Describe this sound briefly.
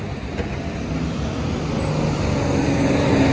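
Fire trucks pulling away: heavy truck engines running over street traffic.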